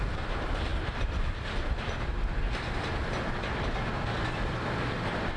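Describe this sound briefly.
Twin rear-mounted turbofan engines of a business jet running at taxi power.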